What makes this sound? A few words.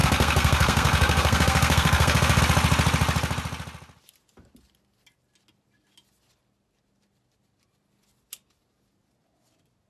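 machine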